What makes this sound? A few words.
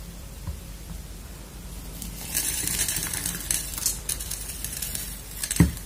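slime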